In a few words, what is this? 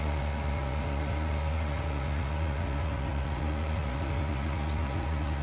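air blow gun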